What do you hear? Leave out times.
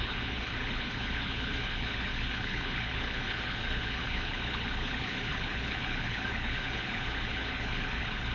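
Diesel tour coach engine running steadily at low speed as the bus creeps forward, a constant deep rumble.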